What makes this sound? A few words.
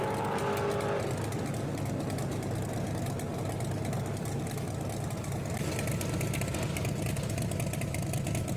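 car engine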